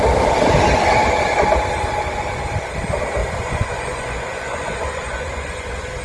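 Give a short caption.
Alstom ED250 Pendolino electric multiple-unit train passing through a station without stopping.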